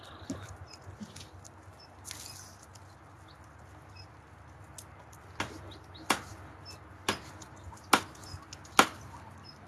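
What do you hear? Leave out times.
Knife chopping vegetables on a tabletop in sharp, separate chops.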